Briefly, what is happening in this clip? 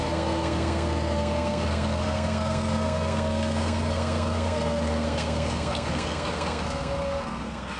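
Fendt 724 Vario tractor's diesel engine working under load while pulling a plough, its note rising and falling in pitch several times.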